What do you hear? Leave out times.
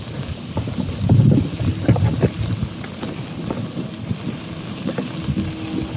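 Raw hamburger patties sizzling on the grate of a hot charcoal kettle grill as more patties are laid on. There is a steady hiss.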